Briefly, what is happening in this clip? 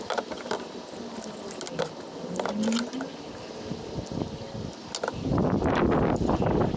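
Small sharp clicks and taps of hands working plastic spark plug wire boots and a small screwdriver while dielectric grease is dabbed into the boots.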